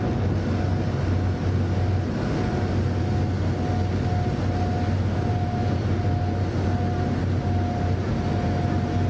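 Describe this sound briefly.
Cabin noise of a COMAC ARJ21-700 airliner in descent: a steady rush of air and low drone from its rear-mounted CF34-10A turbofans, with a steady whine over it.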